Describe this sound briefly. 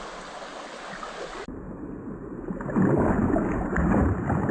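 Creek water running softly.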